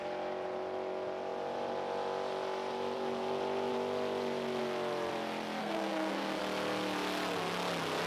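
A '68 Chevrolet pickup's engine runs flat out, pulling a weight sled. Its pitch slowly sags under the growing load. Near the end comes a burst of noise and the revs fall away quickly.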